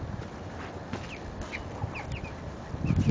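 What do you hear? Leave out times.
Young chicken pullets peeping.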